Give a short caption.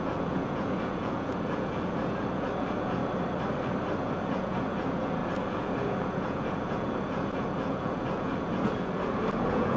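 A car's road and engine noise as picked up by a dashcam mic inside the car: a steady rumble and hiss.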